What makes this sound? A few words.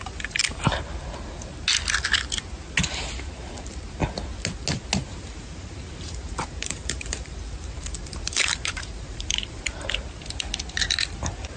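frying eggs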